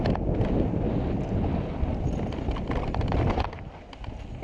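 Wind buffeting the microphone of a mountain bike's camera during a descent on a rocky dirt singletrack, with scattered clicks and rattles from the bike over rocks. The wind noise drops off suddenly a little under three and a half seconds in.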